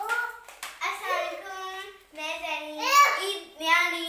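A young girl's high voice, drawing out long held notes, with a couple of sharp hand taps near the start.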